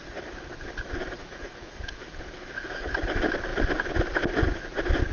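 Knocks and rustling as a large cod is handled in the bottom of a small boat: quiet at first, then busier from about halfway, with one sharper knock a little later.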